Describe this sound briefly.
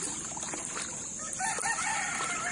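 Calls like a bird's crowing.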